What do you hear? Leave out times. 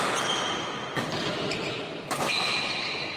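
Badminton rally.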